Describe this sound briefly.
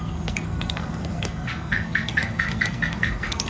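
Many cats eating dry kibble: a dense scatter of small, crisp crunches, over a steady low rumble.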